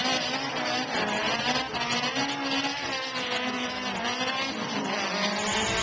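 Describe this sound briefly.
BMW rally car's engine revving hard as it accelerates down the course, its pitch climbing and dropping several times.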